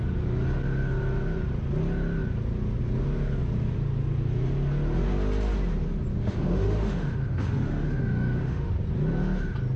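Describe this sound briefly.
Off-road side-by-side engine running while driven on a trail.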